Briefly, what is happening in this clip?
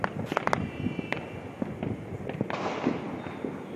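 Firecrackers and fireworks going off without pause: a dense, continuous crackle of many overlapping bangs.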